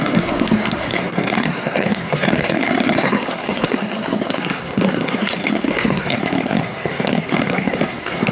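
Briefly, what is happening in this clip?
Bicycle rolling along, partly over cobblestones: steady tyre noise with a dense, irregular run of clicks and rattles from the bike.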